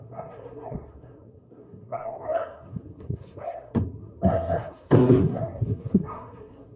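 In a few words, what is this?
dog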